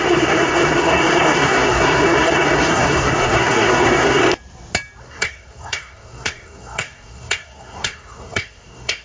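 A hand-cranked cast-iron forge blower runs steadily, pushing air into the coal fire. About four seconds in it gives way to a hammer striking hot iron on an anvil, about two blows a second, each with a short ring.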